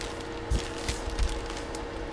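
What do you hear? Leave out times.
Plastic packaging rustling and crinkling as hands handle a bagged jersey, with a few knocks on the table.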